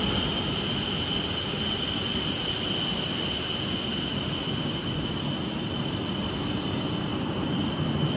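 E5 and E6 series Shinkansen coupled together, rolling past the station platform. It gives a steady low rumble and hiss of wheels and running gear under a steady high-pitched whine.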